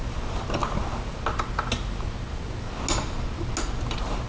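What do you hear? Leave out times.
Irregular light metallic clicks and taps of a 6 mm Allen wrench and loosened bolts being handled at a Yamaha YFZ450's rear axle, as the four bolts are undone for a chain-slack adjustment. A steady low hum runs underneath.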